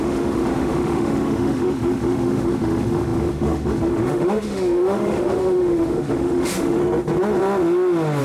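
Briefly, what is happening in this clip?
Turbocharged 20B three-rotor rotary engine of a drag-racing car running loudly.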